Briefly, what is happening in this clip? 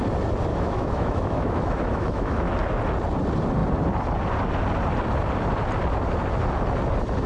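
Steady road and wind noise from a moving vehicle, with wind rushing over the microphone.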